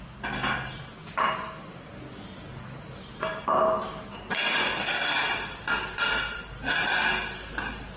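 A plate clattering, knocking and rattling against a tiled floor as a baby monkey handles it. A few separate knocks come first, then a busier run of clatters from about four and a half seconds in.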